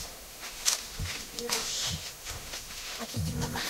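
Slow footsteps and scuffing over rough ground with clothing rustle, a few soft knocks, and brief low murmured voices near the end.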